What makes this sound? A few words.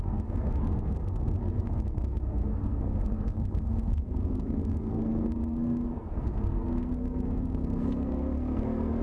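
car engine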